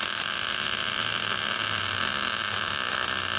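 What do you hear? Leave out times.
Arc welder crackling steadily as a nut is welded onto a broken exhaust manifold stud.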